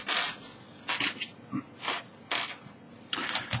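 Small metal dart parts clinking and rattling as they are handled: a series of short, sharp clicks, some with a faint metallic ring.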